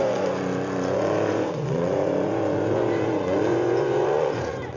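Formula Offroad buggy's engine revving hard under load as it climbs a steep, loose hill, its pitch swinging up and down several times as the throttle is worked.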